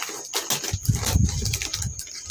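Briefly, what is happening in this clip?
Plastic courier pouches and cardboard box flaps rustling and crinkling as they are handled, with many small crackles and clicks and a few duller bumps against the box. A faint steady high-pitched whine runs underneath.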